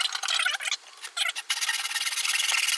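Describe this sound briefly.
Backsaw cutting through a small softwood block on a bench hook.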